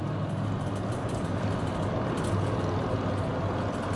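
Steady engine and road noise heard from inside the cabin of a vehicle cruising on a highway, a low even hum with tyre rumble.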